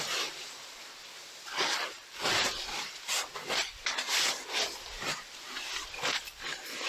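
Nylon sleeping bag and sleeping pad rustling and shuffling in irregular bursts as someone settles into the bag on a wooden floor, with one sharp knock about five and a half seconds in.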